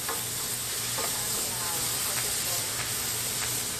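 Vegetables sizzling steadily as they are stir-fried in a steaming frying pan on a gas stove, with a wooden spatula knocking and scraping the pan now and then.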